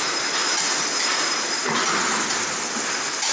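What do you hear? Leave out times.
Downspout elbow-forming machine working a rectangular downspout.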